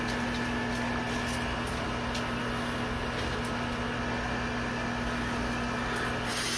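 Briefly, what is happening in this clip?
Steady low electrical hum of room tone.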